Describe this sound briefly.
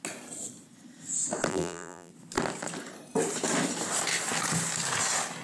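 Handling noise from a speaker driver and its wires being worked by hand inside an opened plastic speaker housing. Scattered clicks and knocks.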